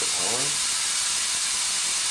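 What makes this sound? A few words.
ion lifter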